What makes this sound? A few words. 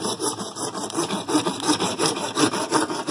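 hand saw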